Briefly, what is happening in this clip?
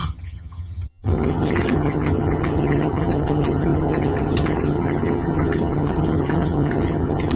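A cat lapping water from a pet water fountain, faint quick licking clicks.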